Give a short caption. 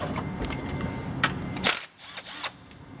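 Hands working in a pickup's engine bay to get at an ignition coil: scattered clicks, knocks and rattles of plastic covers, parts and tools being handled, with short quiet pauses between.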